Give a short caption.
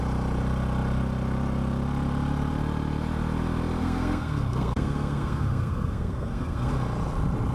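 Motorcycle engine running steadily under way on a gravel road.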